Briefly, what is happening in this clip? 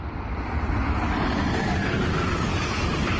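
Amtrak electric passenger train passing at speed.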